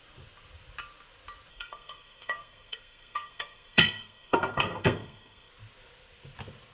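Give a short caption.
Browned meat cubes pushed off a baking dish with a metal spatula into a hot stainless-steel pot: faint sizzling under scattered light clinks.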